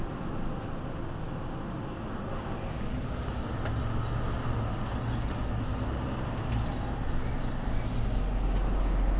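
Mercedes-Benz Citaro C2 city bus running with a steady low drone, its pitch dropping lower near the end, and a couple of faint clicks.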